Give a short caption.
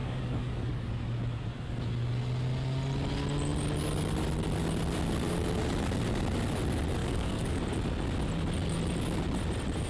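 Motorcycle engine running under way.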